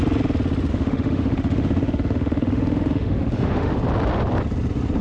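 Single-cylinder Honda XR dual-sport motorcycle engine running at a steady cruising pace on a dirt track, heard close up from the bike being ridden. A rushing noise swells for about a second, some three and a half seconds in.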